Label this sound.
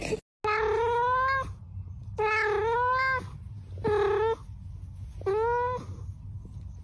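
cat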